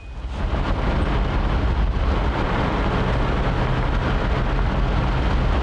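Steady road and wind noise of a vehicle driving on a highway, heard from inside the cab, fading in over the first second.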